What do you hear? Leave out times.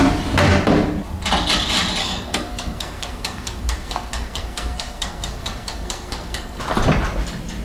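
Household handling sounds: plastic drawers sliding, a refrigerator door opening and closing, and things being picked up and set down. The knocks come one at a time.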